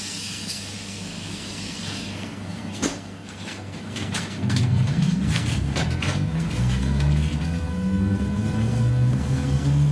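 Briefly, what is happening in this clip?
Roslagsbanan X10p electric train standing at a platform with a steady low hum, broken by two short hisses of air.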